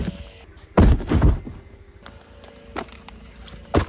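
Footsteps and thuds of sneakers stepping onto hard ground: a thump at the start, a heavier run of thuds about a second in, and one sharp step near the end.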